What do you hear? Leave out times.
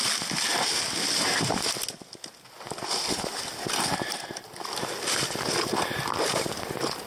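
Footsteps of a hiker scrambling over rock and through low shrubs: irregular crunching and brushing of twigs and branches, with a few brief gaps of near silence.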